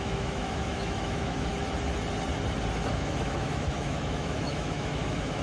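A Ford Crown Victoria Police Interceptor's 4.6-litre V8 idling steadily, under an even hiss.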